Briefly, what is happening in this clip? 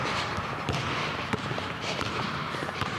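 Basketball dribbled on a hardwood gym floor.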